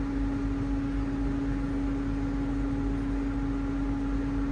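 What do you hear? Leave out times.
Induction melting furnace running, heating a graphite crucible of copper tubing to red heat: a steady hum with one strong constant mid-low tone and fainter higher tones over an even hiss.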